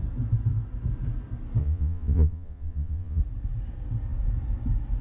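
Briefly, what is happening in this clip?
Uneven low thudding and rumble of footsteps on wooden steps and a floor, with handling noise from a hand-held camera, and a couple of sharper knocks.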